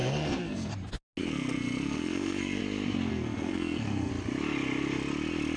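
Dirt bike engine heard from the rider's seat, revving up and down over rough ground. The sound drops out for a moment about a second in, then the engine runs on with small rises and falls in revs.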